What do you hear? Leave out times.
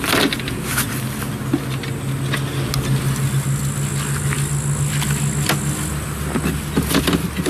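Aluminium folding camp table being opened and set on its legs: sharp metal clicks and rattles.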